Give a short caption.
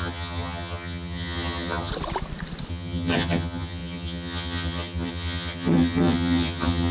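Kayak being paddled up to a grassy bank.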